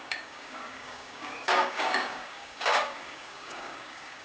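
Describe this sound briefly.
Kitchen utensils and containers being handled: about five separate clinks and knocks.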